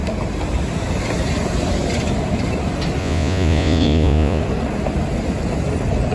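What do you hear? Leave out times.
Steady street-traffic rumble at an intersection.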